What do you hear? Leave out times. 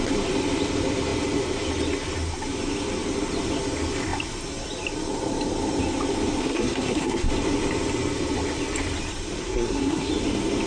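Coleman camping drip coffee maker brewing on a lit propane camp stove: water in the base heats and gurgles up into the filter basket.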